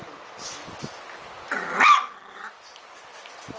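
3½-week-old puppies play-fighting, with small growls and whines, and one loud, sharp yelp-bark about one and a half seconds in.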